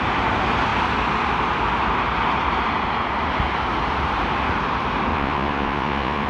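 Steady motorway traffic noise: the continuous tyre and engine sound of cars, vans and lorries passing at speed.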